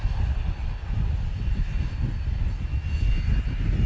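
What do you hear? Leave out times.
BAe 146-200 airliner's Lycoming ALF502 turbofan engines running, a high whine of several steady tones over a heavy low rumble.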